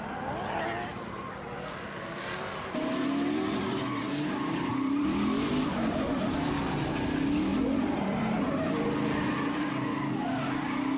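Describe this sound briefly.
Twin-turbo 5.3-litre V8 of a Corvette C6 drift car revving up and down hard through a drift, with tyres skidding and squealing.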